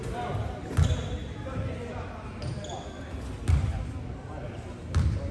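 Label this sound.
basketball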